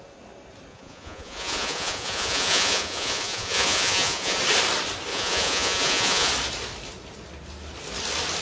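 Plastic bag rustling and crinkling as it is handled, in uneven surges that are loudest in the middle and fainter near the end.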